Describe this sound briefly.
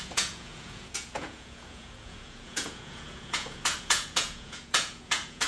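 Dough balls being set down by hand on metal baking trays.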